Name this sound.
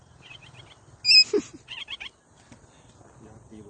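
parrot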